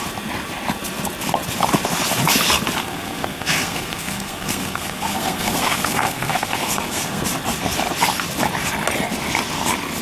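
A dog worrying a Jolly Ball in snow: irregular crunches and clicks of paws and jaws in the snow and against the ball, scattered unevenly, over a steady background hiss.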